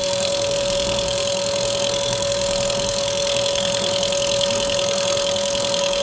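Fuel injector test bench running its injectors at a simulated 1,500 rpm, the injectors pulsing rapidly and evenly as they spray into the measuring tubes, over a steady hum.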